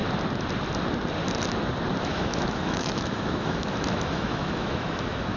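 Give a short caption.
Steady wind rushing over the onboard camera's microphone of a foam flying wing gliding in low, with no motor sound: the electric motor is throttled off for the landing approach.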